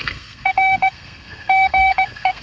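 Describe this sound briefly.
Morse code (CW) from the speaker of a homebrew direct-conversion QRP transceiver: a single steady tone keyed on and off in dots and dashes.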